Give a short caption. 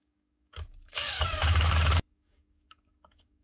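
Hand work on a Bosch GSH4 demolition hammer being put back together: scattered clicks, knocks and rubbing of plastic and metal parts.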